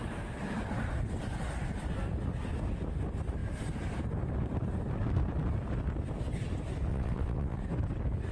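Container freight train passing at speed close by: the flat wagons rumble steadily over the rails in a rush of wind that buffets the microphone.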